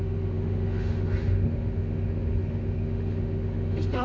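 Crane truck engine running steadily, a constant hum holding several even pitches.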